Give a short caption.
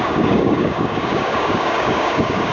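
Propane torch flame burning steadily against a steel knife blade, heating it toward red hot, with an even rushing noise that does not change.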